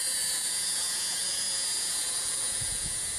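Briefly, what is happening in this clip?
FQ777 Mantis toy quadcopter's motors and propellers whining at a high pitch, the whine rising and falling as it hovers and moves about.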